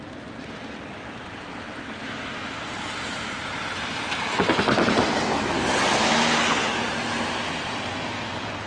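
A road vehicle passing close by: its tyre noise swells to a peak past the middle and then fades. A quick run of about seven knocks comes just before the peak.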